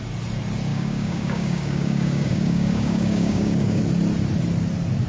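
A low engine hum that grows louder from about half a second in, peaks a little past the middle and eases off slightly near the end.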